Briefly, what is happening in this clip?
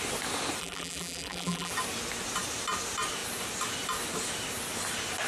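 Small metal clicks and taps as a gasket, cover plate and nuts are fitted by hand onto a diesel engine block.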